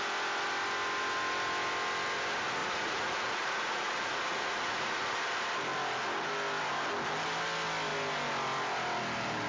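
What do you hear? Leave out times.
Stock car race engine heard from inside the cockpit, running hard at high revs.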